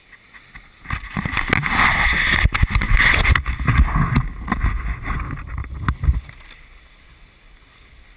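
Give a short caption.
Snowboard sliding and scraping down hard, tracked snow, with wind rushing over the camera, in three long stretches of noise with short lulls between.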